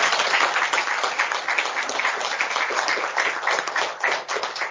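A small audience applauding, loudest at first and slowly tapering off.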